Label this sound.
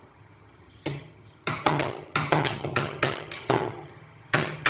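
hammer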